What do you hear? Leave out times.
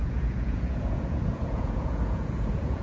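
Steady low rumble of wind on the microphone and road traffic.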